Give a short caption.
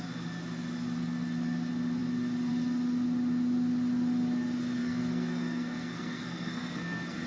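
Self-propelled forage harvester working in standing maize.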